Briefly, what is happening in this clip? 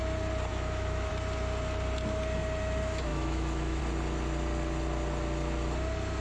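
TimberWolf Alpha 6 hydraulic log splitter running steadily.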